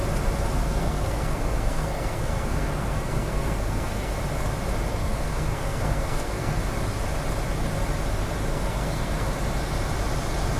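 Steady low drone of a car at expressway speed heard from inside the cabin, engine and tyres running on a wet road.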